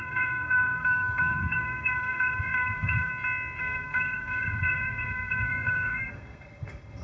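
Railroad crossing warning bell ringing in rapid, even strokes, then cutting off about five and a half seconds in, while the crossing is malfunctioning.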